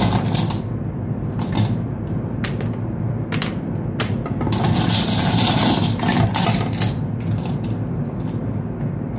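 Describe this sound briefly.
Small metal charms clinking and rattling as a hand rummages through a bowl full of them, in two longer spells. Separate light clicks come in between as single charms are set down on a tray.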